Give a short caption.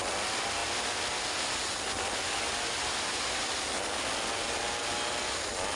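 Stihl 070 two-stroke chainsaw running at full throttle, ripping lengthwise along a log to cut a beam; the engine note wavers under the load of the cut.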